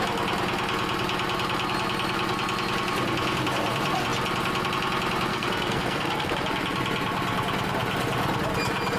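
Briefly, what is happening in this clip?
Small engine powering a mini concrete lift, running steadily at an even beat.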